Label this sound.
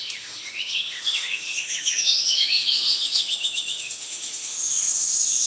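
bird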